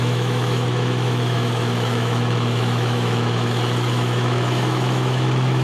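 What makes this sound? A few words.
tractor engine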